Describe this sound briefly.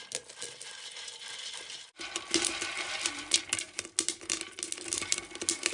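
Maize kernels roasting and popping in a clay pot over a wood fire, rattling and scraping as a bundle of sticks stirs them, with many sharp crackling clicks.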